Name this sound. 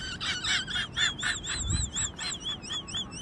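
chirping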